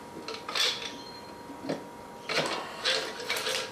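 Metal clinks and knocks from a Yamaha XV1000 rear cylinder head being worked down over the cylinder while the cam chain is drawn up through it on a wire. There is one sharp click about a second in, then a run of rattling clinks in the second half.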